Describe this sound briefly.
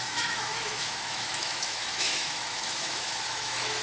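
Pakora batter deep-frying in a pan of hot oil: a steady sizzle with scattered small crackles.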